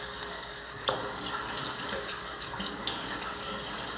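Potatoes in tomato sauce simmering in a frying pan, a steady watery bubbling as a wooden spoon stirs them, with a sharp knock of the spoon against the pan about a second in and a few lighter ticks later.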